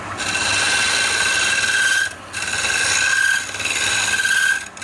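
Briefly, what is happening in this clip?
Wood lathe running with a steady motor hum while a turning chisel scrapes and cuts the spinning wooden spindle.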